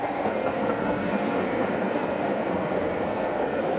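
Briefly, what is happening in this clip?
Passenger coaches of a steam-hauled train rolling slowly past on the main line, a loud, steady rumble of wheels on rail with faint high tones riding over it.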